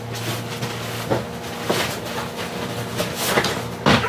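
Pillows and bedding rustling as they are handled and straightened on a bed, with a sharp thump about four seconds in, over a steady low hum.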